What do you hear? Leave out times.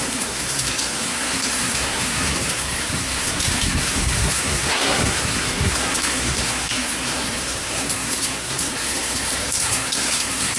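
Steady rain falling.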